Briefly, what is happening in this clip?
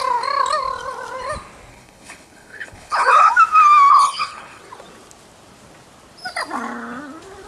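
Grey wolves whining and yelping as the pack crowds over one wolf pinned on the ground.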